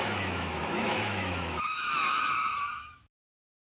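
Motor vehicle engine running with a low rumble, then about two seconds in a high wavering squeal like tyres skidding, which fades and cuts off abruptly a little after three seconds.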